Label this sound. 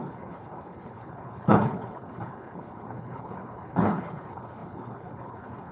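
metal panel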